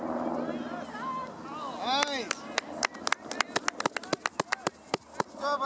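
Sideline spectators shouting and cheering at a soccer match. From about two seconds in until near the end there is a quick run of sharp hand claps close by.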